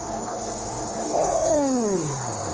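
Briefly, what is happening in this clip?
Steady high-pitched insect chorus, crickets or cicadas chirping over and over, over the even rush of a shallow rocky stream.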